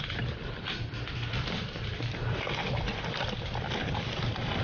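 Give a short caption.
Irregular light clicks and crackles, with rustling, from a player moving and shifting gear in dry undergrowth. A steady low hum sits underneath.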